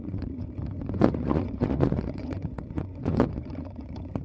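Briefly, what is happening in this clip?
Mountain bike ridden fast down a forest singletrack: a steady rumble of tyres and wind on the microphone, with sharp knocks and rattles from the bike over roots and bumps.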